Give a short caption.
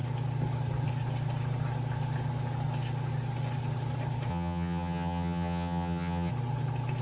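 Tuna steaks in coconut sauce simmering in a frying pan, under a steady low hum.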